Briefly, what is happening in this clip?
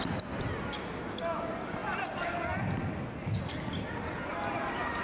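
A basketball dribbled on a hardwood gym floor, with sneakers squeaking, over crowd chatter and shouts that echo in a large gym.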